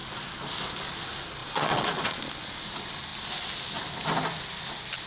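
Chicken legs sizzling and crackling over the open flames of a grill, fat dripping into the fire. A sudden loud burst about two seconds in, and a smaller one near the end.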